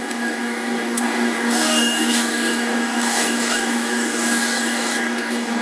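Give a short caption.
Table saw running steadily, ripping thin strips of scrap pine, with the pitch of the motor holding and several louder cutting passes as each strip goes through the blade.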